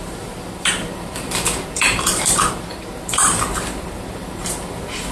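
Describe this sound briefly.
Close-up eating sounds: short wet mouth smacks and clicks, about half a dozen spaced unevenly, while eating crab legs and semolina in ogbono soup.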